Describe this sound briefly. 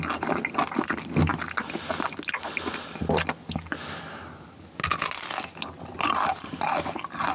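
Close-miked bites of bark chocolate topped with crisp dried orange slices.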